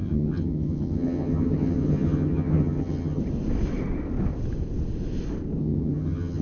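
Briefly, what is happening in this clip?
Wind buffeting the microphone of a selfie-stick camera on a paraglider in flight: a loud, low rumble of rushing air that swells and eases in gusts.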